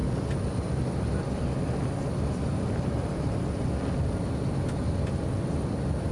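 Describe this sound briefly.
Cessna Caravan amphibian's Pratt & Whitney PT6A turboprop engine and propeller running steadily in flight, heard inside the cockpit as a constant low drone with a faint, steady high whine.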